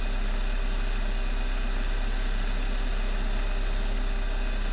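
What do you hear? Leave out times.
Small helicopter's rotor and engine heard from inside the cabin in flight: a loud, steady drone with a deep rumble and several steady high-pitched tones over it.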